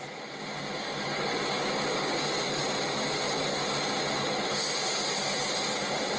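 Steady, loud rushing noise of a giant tsunami wave and flood water from a disaster-film sound track. It dips at the start and builds back up over about two seconds.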